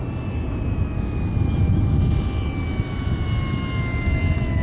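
Electric motor and propeller of a foam RC P-51 Mustang model whining on its landing approach, the pitch falling slowly as it comes in with the throttle back. Wind rumble on the microphone underneath.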